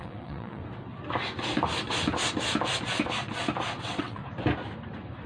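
Hand balloon pump worked in quick, even strokes, a rasping rush of air with each stroke for about three seconds as it inflates a latex balloon. A single knock follows near the end.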